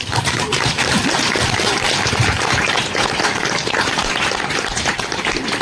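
Crowd applauding: many people clapping their hands together in a dense, irregular patter.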